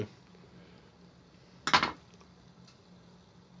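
A single sharp clink about halfway through as a screwdriver is set down on the workbench board; otherwise quiet.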